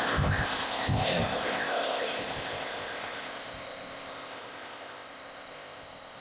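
Passenger train carriages rolling past on the track, a loud rumble with a few low thumps that fades as the train draws away. From about halfway, a thin high steady squeal of the wheels on the rails.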